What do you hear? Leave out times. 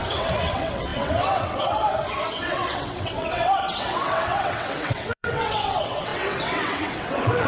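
Live basketball game sound in a large indoor hall: crowd voices and shouting, with a ball bouncing on the court.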